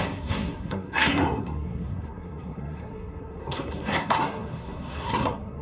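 Gas water heater burner and ignition assembly being worked out of the combustion chamber: a few separate scraping, rubbing strokes as the metal assembly slides against the chamber.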